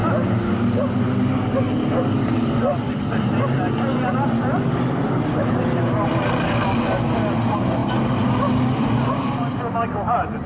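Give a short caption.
Several banger racing cars' engines revving hard as they race round the track, many pitches rising and falling over one another.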